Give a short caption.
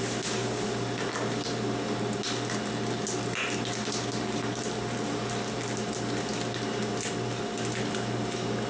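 Soft squishing of thick brigadeiro going into a plastic piping bag, with scattered light clicks.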